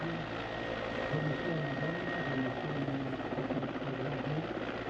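Mil Mi-14PŁ naval helicopter hovering low over water: a steady, loud din of main-rotor and twin turboshaft engine noise, with low tones that waver in pitch.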